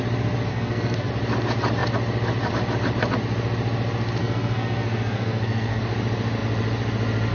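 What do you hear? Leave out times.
Motor vehicle engine running steadily, a constant low hum with a few short ticks.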